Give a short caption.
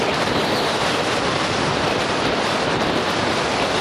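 Steady rushing wind noise buffeting an action camera's microphone as a mountain bike is ridden fast down an enduro race stage.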